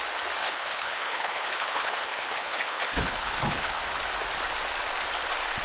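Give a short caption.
Rain falling on pavement and a parked car: a steady hiss with scattered drop ticks.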